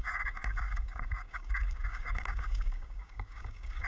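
Downhill mountain bike descending a rocky dirt trail at speed: continuous wind buffeting on the microphone with tyres rattling over dirt and rock, and sharp clatters as the bike hits rocks, the loudest about two and a half seconds in.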